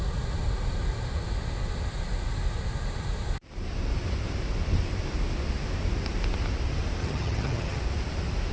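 Water rushing over a reservoir spillway: a steady, heavy rushing noise with no change in pitch. It cuts out for a moment about three and a half seconds in, then carries on the same.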